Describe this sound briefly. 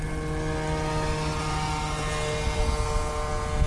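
Electric RC V-hull boat running on its 42 mm two-blade propeller: a steady motor whine with several overtones as the boat turns on the water.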